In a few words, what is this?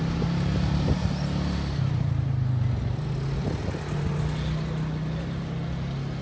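vehicle engine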